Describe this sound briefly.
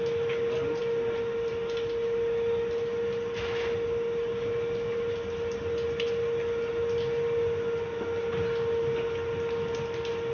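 Crane machinery running steadily while hoisting a cooling tower section: a constant, unchanging whine over a low hum, with scattered faint clicks.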